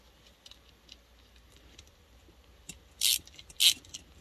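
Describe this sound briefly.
Scattered sharp clicks and small scrapes of hand tools working against a plastic toy to get its screws out, a few clicks louder than the rest.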